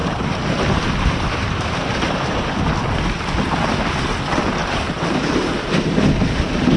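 Steady rushing noise of a dog sled underway on a snowy trail: runners sliding over the snow, with wind buffeting the microphone.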